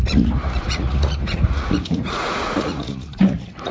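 A freshly caught fish grunting in the hand while it is unhooked, with wind rumbling on the microphone.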